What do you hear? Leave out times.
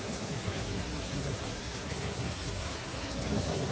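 Rain falling steadily.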